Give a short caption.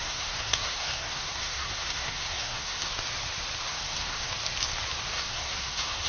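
Wood fire crackling in a fireplace.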